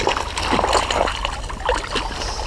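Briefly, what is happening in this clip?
A hooked pike splashing and thrashing at the surface as it is reeled in close to the bank: irregular small splashes and clicks.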